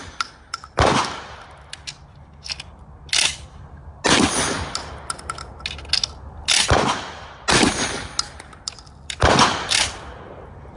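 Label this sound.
shotgun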